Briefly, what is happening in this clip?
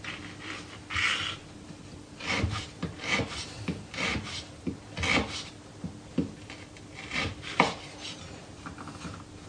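Kitchen knife slicing sucuk on a wooden cutting board.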